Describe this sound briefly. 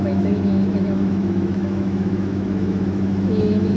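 A steady low hum from a running kitchen appliance or motor, constant throughout, with faint voices in the background.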